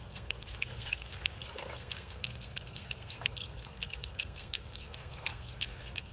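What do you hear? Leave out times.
A long-haired cat lapping water from the bowl of a plastic gravity water dispenser.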